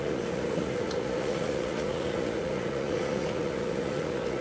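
Microwave oven running on defrost with a steady hum.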